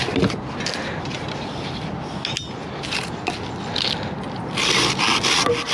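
Small folding hand saw working into an ash pole: light scrapes and taps at first, then about five seconds in a run of quick, louder back-and-forth saw strokes.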